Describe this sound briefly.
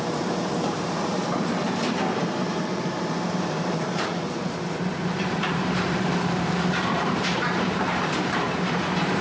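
Volvo EC480E high-reach demolition excavator running steadily while its demolition tool tears into a steel silo.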